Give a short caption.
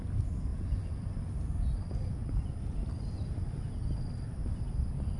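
Steady high-pitched drone of insects, crickets by the sound of it, shrilling without a break.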